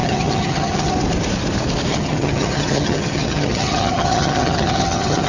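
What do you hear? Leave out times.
Passenger train running at speed, heard from a coach doorway: continuous wheel-on-rail clatter and rushing air.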